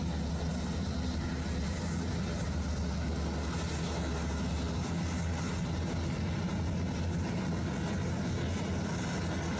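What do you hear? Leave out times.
Turboprop engine and propeller of an Embraer A-29 Super Tucano (Pratt & Whitney Canada PT6A) running as the aircraft taxis, a loud steady low drone.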